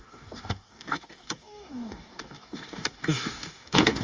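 Catfish being handled in a plastic fish box on a boat: irregular knocks and bumps of fish and hands against the box, ending in a louder thump and rush near the end.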